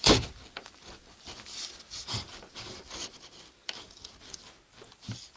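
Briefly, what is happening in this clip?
Wood being scraped and rubbed.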